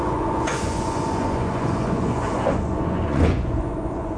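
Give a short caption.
Onboard running sound of a Kintetsu 1810-series electric motor car (Mo 1826) at speed: a steady traction-motor and gear whine over rumbling wheel and rail noise.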